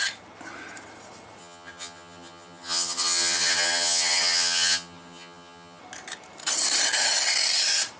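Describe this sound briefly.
A knife being sharpened.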